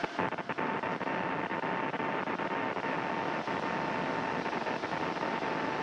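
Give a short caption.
1978 Cessna 172's four-cylinder Lycoming engine running, heard through the pilot's headset intercom as a steady drone and hiss while the plane rolls on the runway.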